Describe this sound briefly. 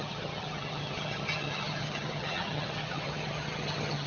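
Small engine-driven power sprayer running steadily, with the hiss of a high-pressure jet from a long spray lance being directed over a durian tree.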